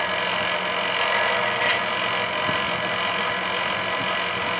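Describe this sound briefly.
Drill press running steadily as a twist drill bores into a metal block, a constant hum with a few faint ticks.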